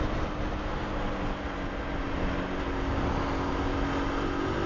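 Aprilia RS 125's 125 cc four-stroke single-cylinder engine running steadily at a city cruising speed, with wind and road noise rushing over the microphone. The engine note drops slightly as the bike eases off, then picks up again near the end.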